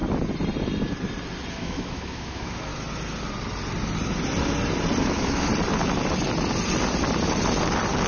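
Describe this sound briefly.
Wind rushing over the microphone of a moving motorcycle, mixed with engine and road noise.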